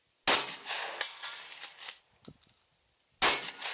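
Two handgun shots about three seconds apart, each ringing out in a long echo.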